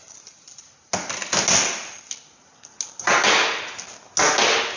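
Metal sockets clicking and clattering as they are handled and slid onto a plastic socket rail, in three short bursts about a second apart.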